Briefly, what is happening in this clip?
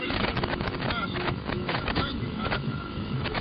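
Indistinct voices over a steady low rumble.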